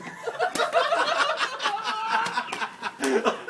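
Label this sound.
hand strike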